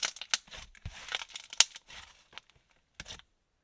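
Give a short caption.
Thick clay slime with a glue-all base being pressed, stretched and folded by hand, giving scattered small bubble pops and clicks.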